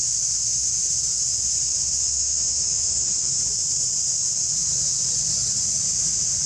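Loud, steady high-pitched drone of a cicada chorus, without a break, over a low rumble.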